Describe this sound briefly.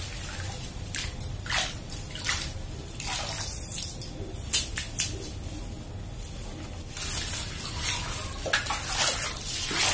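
Water sloshing, splashing and dripping as soil-caked nutsedge tubers are washed by hand in a plastic bowl of water.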